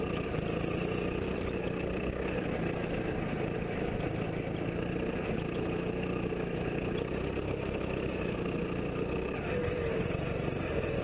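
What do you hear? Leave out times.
Go-kart engine running hard, its pitch rising and falling as it accelerates and eases off through the corners.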